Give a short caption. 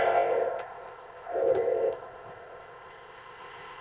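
Railroad crossing bell ringing while an approaching diesel locomotive sounds its air horn in the grade-crossing pattern: two long blasts, a short one.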